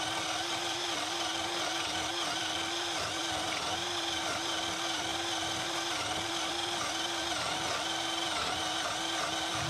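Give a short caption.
INGCO CIDLI20025 20 V cordless drill in drill mode, running steadily under load as a 35 mm Forstner bit bores through two-inch timber. The motor holds a steady whine with a slight wobble in pitch and does not stall at speed 2.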